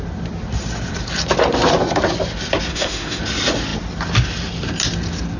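Paper rustling as a disc-bound planner's pages are lifted and the planner is turned around on a wooden table, followed by a few sharp clicks and taps.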